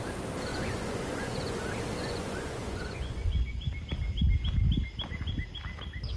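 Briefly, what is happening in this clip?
Outdoor evening ambience.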